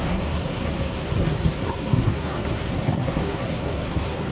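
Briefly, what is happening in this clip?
Pontoon boat's outboard motor running steadily under way, a constant hum under the rush of wind and water.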